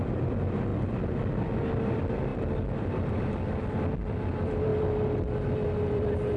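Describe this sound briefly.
Cabin noise of an Airbus A320 airliner rolling on the runway after touchdown: a loud, steady rumble from the engines and the ground roll, with an engine tone that slowly drops in pitch as the jet slows.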